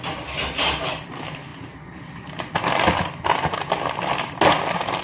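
Crinkling and clicking of plastic instant-noodle packaging being handled, busier in the second half, with a sharp knock about four and a half seconds in.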